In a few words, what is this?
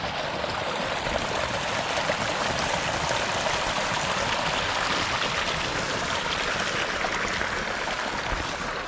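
running water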